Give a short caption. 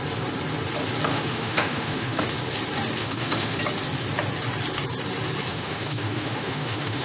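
Sliced onions sizzling steadily in hot oil in a pot, stirred with a wooden spatula, with a few sharp taps of the spatula against the pot.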